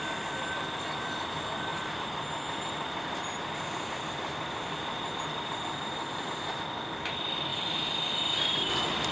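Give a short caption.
Steady, loud rushing mechanical noise of fire apparatus engines and pumps running at a working house fire.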